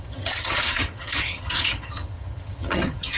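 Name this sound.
handling noise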